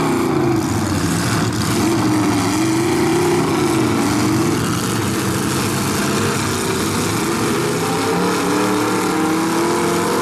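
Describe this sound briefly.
Several demolition derby trucks' engines revving hard, their pitch rising and falling over and over without a break.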